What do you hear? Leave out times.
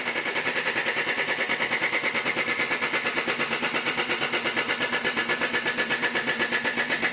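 Hydraulic press pump motor running steadily under load.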